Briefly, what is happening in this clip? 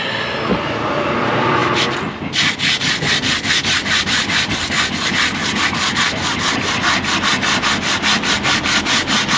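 Teak board being sanded by hand in quick, even back-and-forth strokes.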